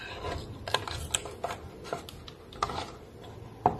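Light, scattered crinkles and clicks of a thin plastic milk jug and tape being pressed and handled, with a couple of sharper taps near the end as the jug is turned on the table.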